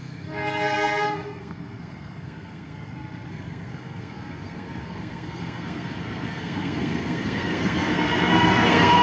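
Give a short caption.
KAI diesel locomotive running light and approaching.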